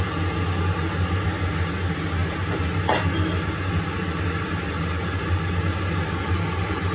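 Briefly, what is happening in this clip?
A steady motor hum runs on with a low drone and evenly spaced tones above it, like a kitchen fan.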